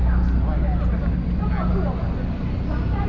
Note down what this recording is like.
Selling ice cream, Sony PCM D50 + Soundman OKM II